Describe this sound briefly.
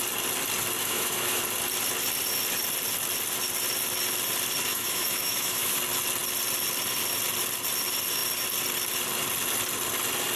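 Atlas 618 metal lathe running steadily, an even mechanical whir with a constant whine, while the tool bit scores a light witness mark around a small spinning workpiece.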